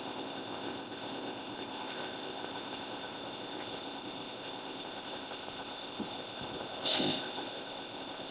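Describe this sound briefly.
Sugar syrup for jalebi boiling hard in a pan, a steady fizzing hiss as it thickens close to done. A few short knocks of the stirring spatula against the pan.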